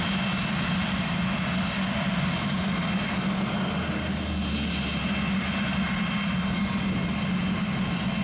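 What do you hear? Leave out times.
Jet engine running steadily.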